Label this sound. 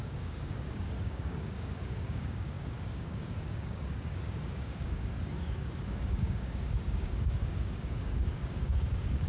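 insect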